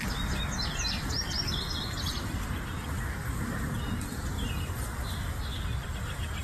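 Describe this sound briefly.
Low wind noise rumbling on the microphone, with birds chirping.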